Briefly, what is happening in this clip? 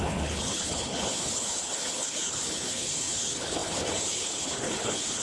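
Freight train cars rolling past close by: a loud, steady rush of steel wheels on rail, with rapid clicks and knocks as the wheels cross rail joints.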